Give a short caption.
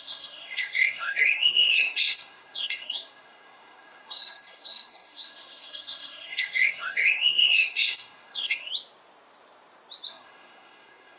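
Common blackbird singing: three loud, long phrases of warbling and high squeaky twittering, with runs of short high chirps in the gaps between them.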